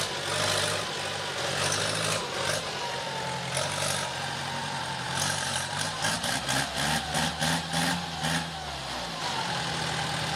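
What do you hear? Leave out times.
Ford 5000 tractor engine running, revved up and let back down to idle several times.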